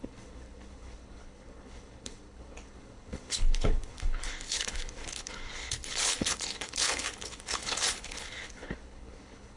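Trading-card pack wrappers tearing and crinkling in a run of crackly bursts. It starts about three and a half seconds in and dies down shortly before the end.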